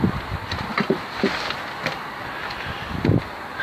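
A few faint clicks and light knocks of a hand screwdriver driving a screw into a plastic door-lock base, with a duller knock about three seconds in, over a soft steady hiss.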